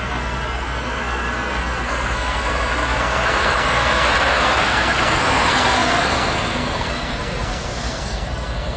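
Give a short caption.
A short rhythmic intro beat.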